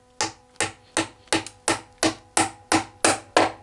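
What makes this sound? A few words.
mallet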